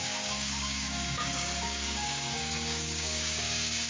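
Chopped vegetables frying in a metal wok over a wood-fired clay stove, a loud, steady sizzle, with the metal spatula knocking against the pan a couple of times as they are stirred.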